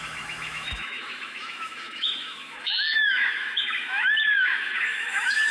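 Yellow-tailed black cockatoo calling: three calls from about three seconds in, each rising then falling in pitch, a little over a second apart.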